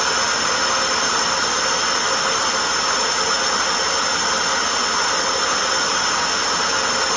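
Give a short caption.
Electrolux Well Q6 cordless stick vacuum running with a steady high whine and hiss. It keeps running without cutting out now that its turbo nozzle's brush roll has been cleaned and unstuck.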